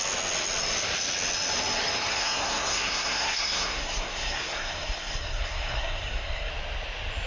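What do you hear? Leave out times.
Twin turboprop engines and propellers of an ATR 72-600 on landing approach.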